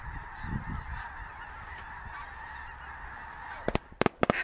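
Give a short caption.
A large flock of geese honking together in a dense, continuous chorus, with a low rumble beneath.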